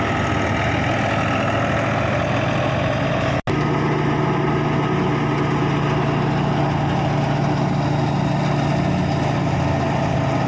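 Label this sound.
wheat thresher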